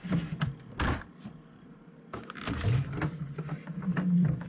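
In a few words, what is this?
fridge handling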